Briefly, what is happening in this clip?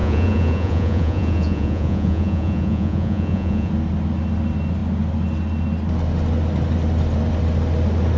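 Kubota SVL75 compact track loader's diesel engine running steadily under load while it drags a grading attachment over loose gravel.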